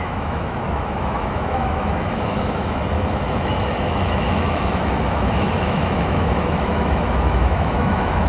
berlin, voltairestr. - distant christmas market
sunday evening, sound of the nearby christmas market in an inner courtyard